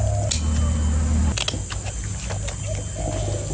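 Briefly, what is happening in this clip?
Kitchen scissors snipping through a snakehead fish's fins and skin on a wooden chopping board.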